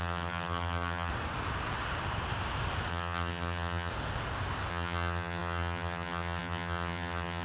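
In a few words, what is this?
rocket engine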